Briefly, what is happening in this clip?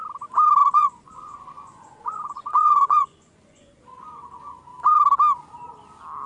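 Zebra dove (perkutut) cooing.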